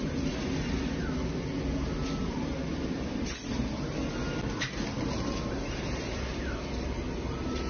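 Commercial rotating flatbread oven running: a steady mechanical drone with a high hiss. A sharp click comes about three seconds in, and another near the end.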